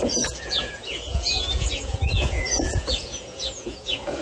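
Small birds chirping and singing: many short, quick high notes, some sliding up or down, scattered throughout, over a low rumble.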